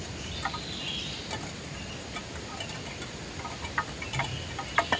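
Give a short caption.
Kingfisher nestlings in an earthen burrow making faint scattered ticks and short high chirps.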